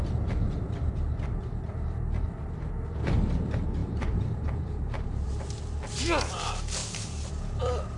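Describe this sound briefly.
Film-trailer soundtrack: a steady low rumble with scattered hits and whooshes.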